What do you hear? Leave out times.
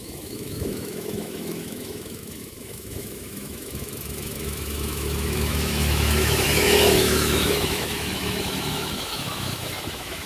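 Motorcycle engine running.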